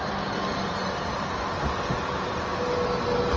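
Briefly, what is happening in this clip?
An electric tram approaching and growing steadily louder.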